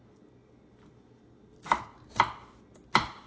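Kitchen knife chopping pineapple on a wooden cutting board: three sharp chops in the second half, the last the loudest.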